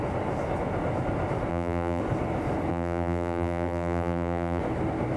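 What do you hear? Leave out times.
Kintetsu 2800 series electric train running at a steady speed, heard from aboard motor car Mo 2852.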